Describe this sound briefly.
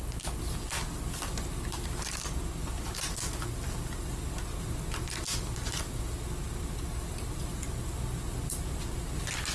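Plastic parts packaging being handled: irregular sharp clicks and crinkles, about a dozen spread through.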